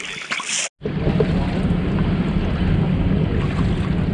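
After a sudden cut about a second in, a steady low rumble and hiss runs on without a break, with no clear events in it.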